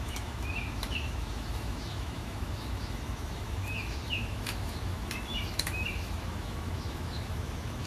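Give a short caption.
Outdoor ambience.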